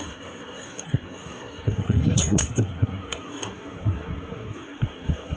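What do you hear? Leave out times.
Muffled low thumps and rubbing of movement and handling close to the microphone, in clusters.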